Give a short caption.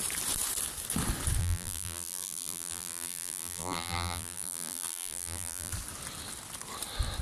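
Dry fallen leaves and twigs rustling and crackling as a hand pushes through the leaf litter, in uneven bursts with scattered sharp snaps.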